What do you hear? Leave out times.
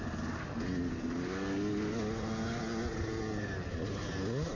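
Yamaha 250 two-stroke dirt bike engine under hard riding. The revs climb and drop over and over as the rider accelerates, shifts and backs off around the track.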